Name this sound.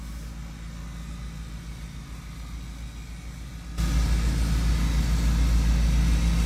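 engine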